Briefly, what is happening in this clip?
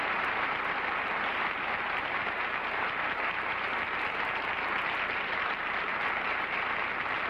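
Studio audience applauding steadily, a long unbroken round of clapping.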